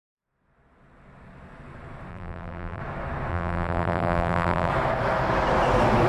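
An 18-wheeler semi truck driving fast toward the listener, its diesel engine and tyres growing steadily louder from about half a second in and loudest near the end.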